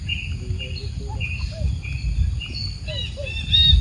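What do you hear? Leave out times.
Birds chirping, with short high calls repeating throughout, over a steady low background rumble.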